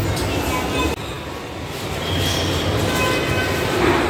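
Busy shopping-mall ambience: indistinct crowd chatter over a steady low rumble. The sound drops a little just over a second in.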